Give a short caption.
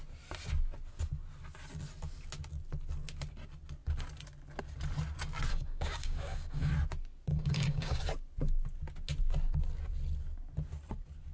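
Chipboard box panels being handled and pressed together on a desk: rubbing and scraping of board and paper, with scattered short knocks as the pieces are moved and set down.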